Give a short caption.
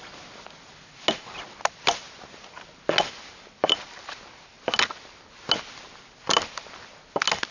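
Axe chopping a dead fallen log.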